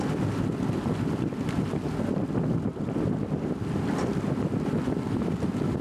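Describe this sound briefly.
Wind buffeting the microphone over the steady low rumble of a motor launch running alongside a rowing shell.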